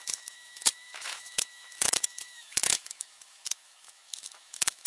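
Scattered light clicks and knocks of pine boards and tools being handled on a plywood panel, some coming in quick little clusters. A faint steady high tone runs under the first half and stops about two and a half seconds in.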